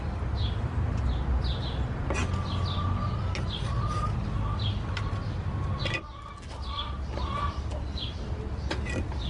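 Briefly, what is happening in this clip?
A cleaver knocking on a wooden cutting board at irregular intervals while green peppers are chopped. Birds chirp repeatedly in the background, with short falling chirps over a steady low rumble.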